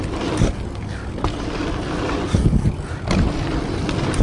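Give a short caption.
Mountain bike ridden fast down a dirt track: tyres rolling over packed dirt with a steady rumbling rush, and several sharp knocks and rattles as the bike hits bumps.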